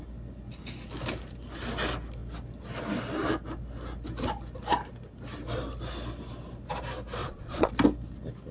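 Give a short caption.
Clear plastic packaging crinkling and rustling in irregular bursts as it is handled and opened by hand, with occasional sharp knocks against a wooden table.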